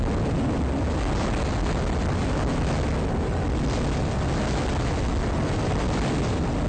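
CSX autorack freight cars rolling past at close range: a loud, steady rumble of steel wheels on the rails.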